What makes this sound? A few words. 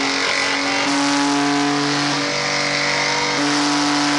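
car engine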